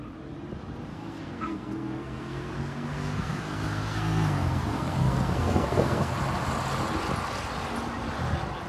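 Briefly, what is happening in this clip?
Street-legal drag cars accelerating down the drag strip, their engines revving up in steps through the gear changes.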